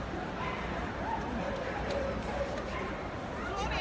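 A dog gives a short, high yelp near the end, over the steady murmur of chatter in a crowded show hall.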